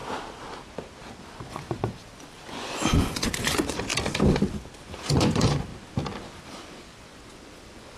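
A few thumps about a second apart against a fishing kayak's hull as a hooked bass is brought alongside and lifted aboard.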